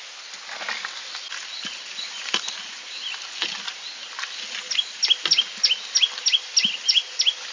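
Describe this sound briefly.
Scattered light knocks and clicks.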